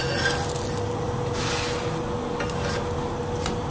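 Metal spatula working a flatbread on a flat iron griddle: a couple of soft scrapes and a sharp click, over a steady hum.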